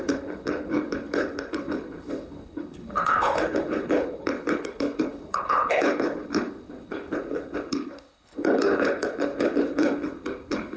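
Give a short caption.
Chalk being chewed and crunched in the mouth, with many small mouth clicks, in several stretches broken by abrupt cuts.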